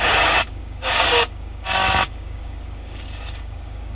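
Kia Sorento's factory FM car radio changing stations: three short bursts of static and snatches of broadcast in the first two seconds or so, muted in between, then a fainter burst past the three-second mark, over a low steady hum.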